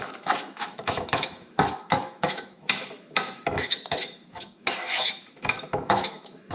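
A utensil scraping roasted butternut squash off a metal sheet pan into a pan, in repeated uneven strokes, a couple or so a second, that stop shortly before the end.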